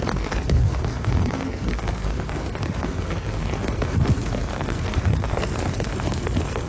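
Heavy rain falling steadily, heard from under an umbrella: a dense, even hiss sprinkled with many sharp ticks of individual drops.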